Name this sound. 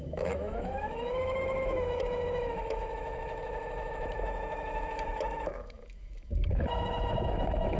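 underwater scooter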